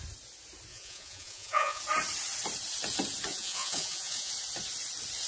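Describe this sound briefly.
Onions and tomatoes sizzling in hot oil in a wok, with a wooden spatula scraping and stirring them.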